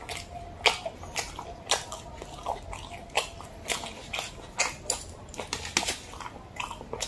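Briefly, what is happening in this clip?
Close-miked chewing and mouth sounds: frequent sharp clicks and wet smacks all through, with chopsticks tapping now and then on a stainless steel tray.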